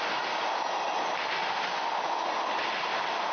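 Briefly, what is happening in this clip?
Freight train of tank cars rolling past close by: a steady rush of steel wheels on rail, with repeated clacks as the wheel sets cross rail joints.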